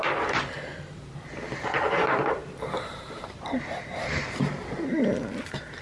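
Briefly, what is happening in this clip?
Paper sticker sheets rustling and sliding on a desk as they are handled, with small taps and clicks.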